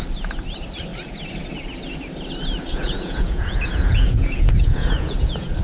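Many small birds chirping and twittering in the bush, with a low rumble on the microphone that grows from about halfway.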